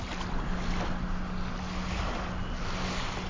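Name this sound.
wind and water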